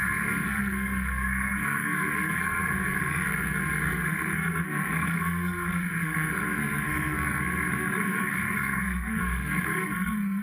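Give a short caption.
Snowmobile engine running hard.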